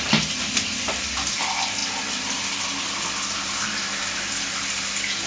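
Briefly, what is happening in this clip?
Soup ingredients sizzling steadily in a large pot on the stove, a fine crackling hiss.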